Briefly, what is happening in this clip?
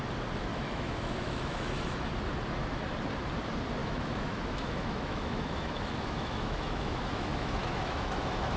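City street traffic: a continuous hum of cars and other road vehicles passing, growing gradually louder.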